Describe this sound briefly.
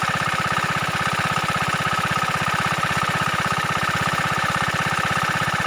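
Air-cooled Kirloskar diesel water pump engine running steadily, with a fast, even firing beat and a steady high whine on top.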